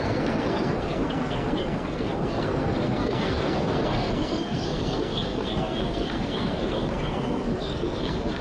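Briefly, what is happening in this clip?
Mantled howler monkeys calling: a steady rough roar.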